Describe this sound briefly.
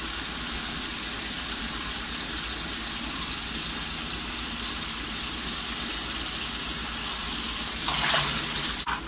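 Hands swishing and splashing bok choy leaves in a stainless steel bowl of water, in scattered sharp splashes and drips.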